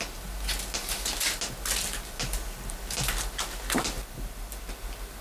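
Irregular sharp clicks and knocks, several a second at times, over a steady low electrical hum.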